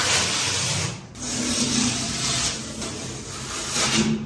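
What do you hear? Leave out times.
Rough hand-rubbing strokes on the metal side panel of a gas stove, a run of irregular scraping strokes like sanding.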